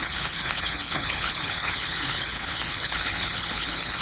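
Strip steak frying in olive oil in a nonstick pan with chopped onions and peppers: a steady sizzling hiss with a few small pops.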